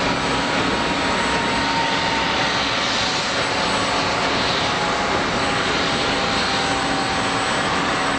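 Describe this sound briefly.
Jet-turbine noise from a Boeing 767-300 airliner at the gate: a loud, steady rush with a thin whine falling slowly in pitch.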